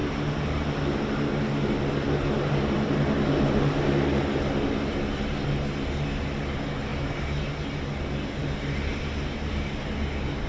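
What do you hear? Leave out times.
C-130J-30 Super Hercules turboprops, Rolls-Royce AE 2100 engines turning six-bladed propellers, running steadily at taxi power as the aircraft rolls past.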